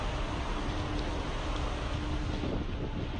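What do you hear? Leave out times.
Wind buffeting the camera's microphone as a bicycle descends a paved road at speed.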